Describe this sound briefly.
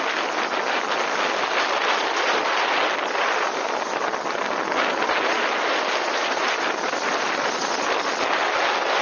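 Skis sliding over snow on a downhill run, with wind on the microphone: a loud, steady hiss that does not let up.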